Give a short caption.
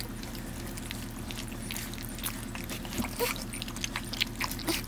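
Bullmastiff puppies lapping and smacking at wet puppy mush in a metal bowl.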